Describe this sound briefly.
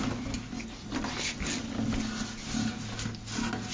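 Soft rustling and small knocks of a classical guitar being handled and settled into playing position, with no notes played.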